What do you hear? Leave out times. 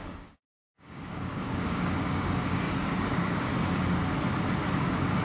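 Heavy diesel mining machinery running steadily, a low engine drone with a few constant low tones under broad noise.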